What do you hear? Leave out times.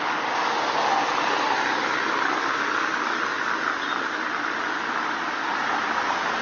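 Steady rushing noise of wind and tyres while riding a bicycle along a city street, with car traffic in the background.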